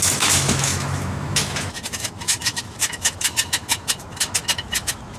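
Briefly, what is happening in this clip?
Old grip tape being peeled and torn off a baseball bat handle: a long run of quick crackles and ticks as the adhesive lets go, with a few longer ripping stretches.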